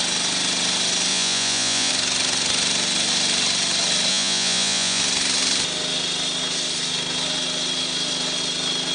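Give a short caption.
Walk-behind floor saw cutting wet concrete: the blade grinding steadily in the cut over the steady running of the saw's single-cylinder engine.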